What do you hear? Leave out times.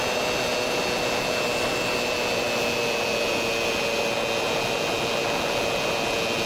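Ducati 1299 Panigale at a steady highway cruise of about 80 mph: wind rushing over the microphone, with the L-twin engine's steady drone underneath.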